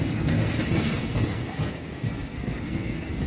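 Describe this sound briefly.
Freight train of Ermewa covered hopper wagons rolling past: a steady rumble of wheels on rail.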